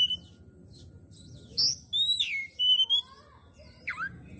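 Oriental magpie-robin singing: a short whistled note, a pause, then a run of loud clear whistles (a falling whistle, a held note and lower slurred notes), and a brief downward-sliding note near the end.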